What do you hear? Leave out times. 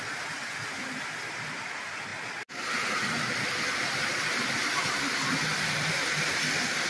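Lionel O-gauge model trains running on three-rail track: a steady rolling rumble of wheels and motors with a hiss.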